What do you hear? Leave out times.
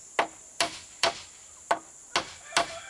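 Claw hammer nailing together a wooden plank frame.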